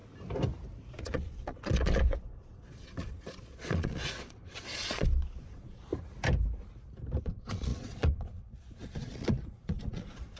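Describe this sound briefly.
A 2009 Honda Civic sedan being handled: a string of clicks and knocks with short rushing noises between them, typical of doors, windows and controls being worked.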